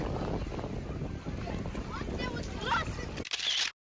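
Wind buffeting the microphone with a loud, steady low rumble. Children's voices come through faintly, and a short high-pitched shout follows near the end before the sound cuts off.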